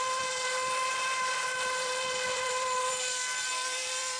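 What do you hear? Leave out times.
Radio-controlled model airplane's propeller motor throttling up for takeoff.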